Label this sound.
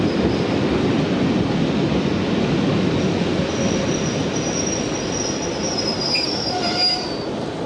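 diesel locomotive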